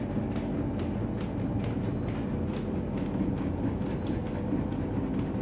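Motorized treadmill running steadily under a walking husky, the belt and the dog's paws giving an even clatter about twice a second over the motor's hum. Two short high beeps sound near the middle.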